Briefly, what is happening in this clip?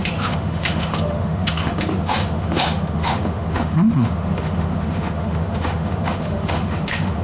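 Close-up crunching and chewing of raw green vegetables, a scatter of crisp irregular clicks.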